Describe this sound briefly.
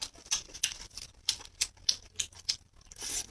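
Chewing and wet lip smacking: a dense, irregular run of quick clicks and smacks as someone eats skewered food coated in sticky chili sauce.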